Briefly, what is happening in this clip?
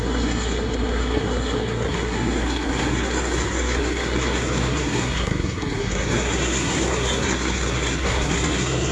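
Single-cylinder engine of a Linhai Eyas quad bike (ATV) running under way, heard from the rider's seat, its note easing and picking up a little with the throttle a few times.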